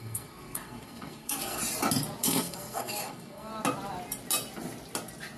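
A metal spatula scraping and clinking against a metal wok as spiced bottle gourd pieces are stirred and fried, with sizzling underneath. The knocks come in irregular strokes, thickest about one to two seconds in.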